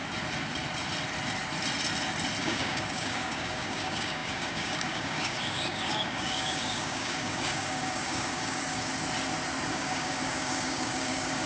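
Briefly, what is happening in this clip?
WDM-3A diesel-electric locomotive engine running as the train rolls slowly in, growing a little louder as it nears.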